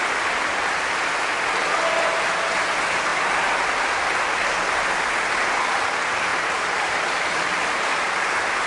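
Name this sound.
applause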